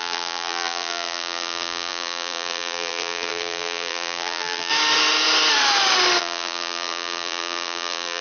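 KM Grand KMC2050 16-inch cordless chainsaw, running on two batteries at 36 V, cutting through a log about 15 cm across. Its motor whine drops in pitch as the chain bites into the wood, picks up briefly about four and a half seconds in, then drops again.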